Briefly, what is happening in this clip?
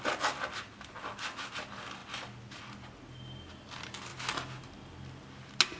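A knife sawing through a toasted bread sandwich.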